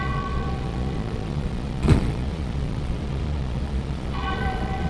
Westminster Abbey. - Dean's Yard, Westminster Abbey - Morning Prayer Bell.
Dean's Yard: an oasis of peace and calm amidst the noise of central London. The bell is calling worshipers to morning prayer in Westminster Abbey.
London, UK, 22 June 2017, ~07:00